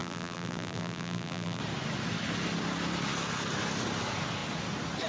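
Steady low rumble of a motor vehicle engine under outdoor background noise, with a single short click near the end.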